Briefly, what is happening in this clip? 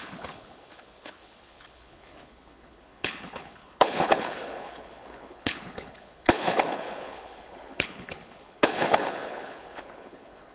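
Christmas Gift 56-shot 500 g fireworks cake (W55097) firing.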